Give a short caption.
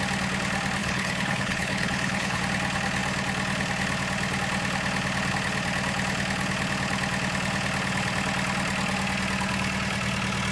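A vehicle engine idling steadily at an even pitch.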